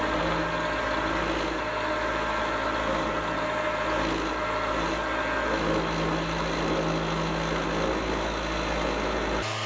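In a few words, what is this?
milling machine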